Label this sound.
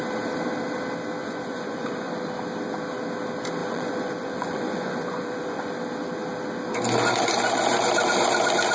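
sewing machine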